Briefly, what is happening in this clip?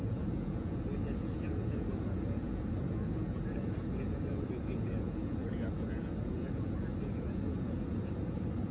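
Airbus A320 cabin noise heard from a window seat beside the engine: a loud, steady roar of the jet engine and airflow that does not change.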